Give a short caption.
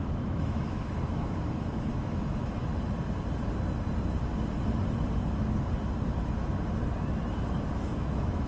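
Steady driving noise from a car with a 1.7 CDTI diesel engine: engine drone and tyre and road rumble, unbroken and heaviest in the low end.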